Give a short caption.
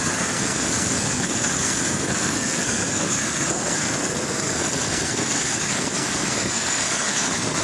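Storm surf on the Black Sea: waves breaking and washing up the beach and against a concrete groyne in a steady, continuous rush, with wind on the microphone.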